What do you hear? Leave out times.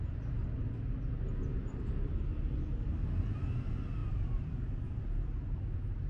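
City street traffic noise: a steady low rumble of passing cars.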